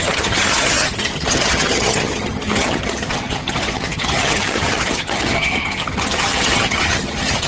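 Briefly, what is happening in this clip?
Plastic courier bag crinkling and crumpling as a child's hands pull at it and tear it open, an irregular crackle full of quick sharp rustles.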